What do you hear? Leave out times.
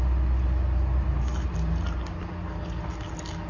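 A person eating instant ramen noodles with a fork: chewing and slurping, with a few short wet mouth clicks.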